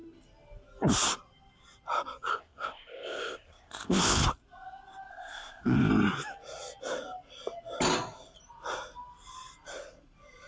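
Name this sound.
breathing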